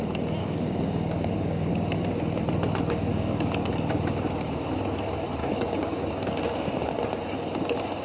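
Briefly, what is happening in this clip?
Ride-on miniature railway train running along its track.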